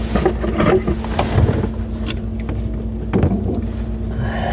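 Gloved hands handling braided steel supply hoses at a plastic bucket: a few light knocks and rustles, the loudest about a second in.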